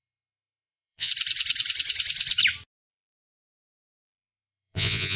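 Hair-crested drongo calling: two bursts of rapid, high-pitched chattering notes, about ten a second and each lasting a second or more, with a pause of about two seconds between them. The first burst ends with a quick downward-sliding note.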